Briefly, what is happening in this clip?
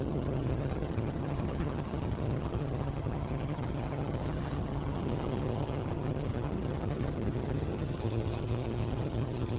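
Twin-engine ProKart racing kart at speed, heard from an onboard action camera: a loud, steady engine note that rises and falls with the throttle, mixed with wind buffeting the microphone.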